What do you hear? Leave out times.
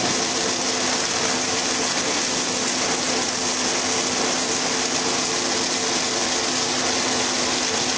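Snack puff extruder running steadily: an even, high hiss over a low, constant hum, with no change in speed or load.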